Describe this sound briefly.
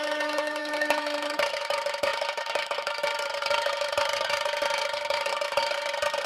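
Ghumat aarti ensemble playing between verses.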